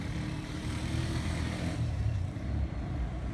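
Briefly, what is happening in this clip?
Street traffic: the steady low rumble of car and truck engines.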